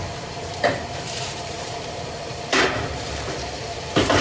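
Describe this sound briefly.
Vegetables sizzling in a smoking-hot wok over a gas flame as they are stirred and tossed.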